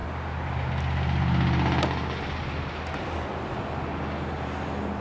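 A vehicle engine running with a low, steady hum. It grows louder over the first second and a half, then eases back and holds steady.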